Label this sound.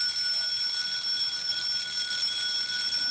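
alarm clock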